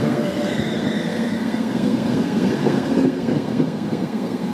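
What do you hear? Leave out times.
Electric locomotive-hauled Frecciabianca train passing at speed.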